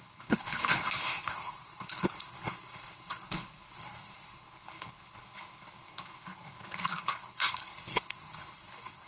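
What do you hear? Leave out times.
Sharp plastic clicks from the flip-top lid of a Starbucks JNM-480 vacuum tumbler being snapped open and shut.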